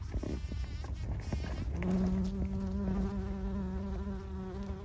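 Bumblebee buzzing in flight: a steady hum that starts about two seconds in and fades out near the end.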